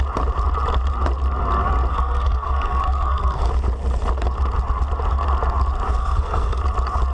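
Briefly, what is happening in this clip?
Yamaha PW-X mid-drive e-bike motor whining under pedal assist as the bike is ridden, mixed with heavy wind rushing over the handlebar-mounted microphone and knobby tyres rolling.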